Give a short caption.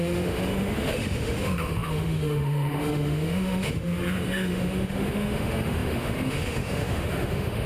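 Toyota Celica GT-Four's turbocharged four-cylinder engine pulling the car along, its note climbing and dropping again over and over as it accelerates and eases off, picked up from a camera on the car's front wing.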